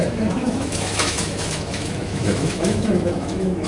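Low murmur of voices in a room, broken by several sharp clicks: two about a second in and one near the end.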